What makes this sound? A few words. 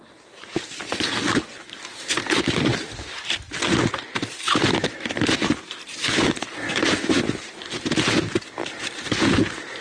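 snowshoe footsteps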